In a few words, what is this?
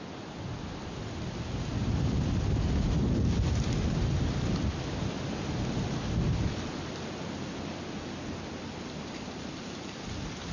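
thunderstorm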